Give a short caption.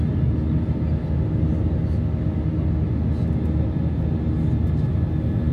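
Steady low cabin drone of an Airbus A319-100 in flight: jet engine and airflow noise, even and unbroken, with a few faint steady tones over it.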